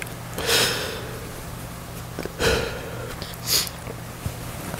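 A person's loud breathy sniffs and exhales, three of them, during a sneezing fit set off by heavy air freshener spray, over a faint low hum.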